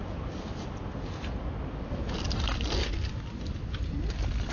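Close handling noises, scraping and crunching, with one sharp click near the end, over a steady low rumble.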